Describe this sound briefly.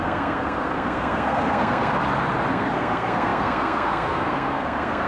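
Class 66 diesel locomotive's EMD two-stroke V12 engine under power as it draws a container freight train away, a steady drone with slow swells in loudness.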